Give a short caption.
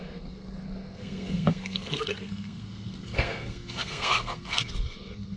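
Water sloshing and splashing at the side of a boat as a large flathead catfish is held in the river for release.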